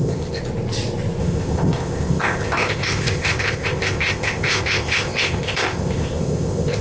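Small Phillips screwdriver driving a screw into a laptop's screen hinge, giving a quick run of light clicks, about four a second, for about three seconds, then a single click near the end, over a low steady hum.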